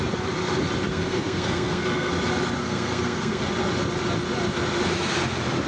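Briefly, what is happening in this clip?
Motor vehicle running steadily along a road, its engine and road noise close to the microphone.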